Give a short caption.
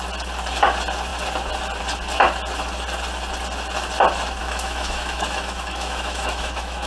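Knife chopping green bell pepper on a wooden cutting board.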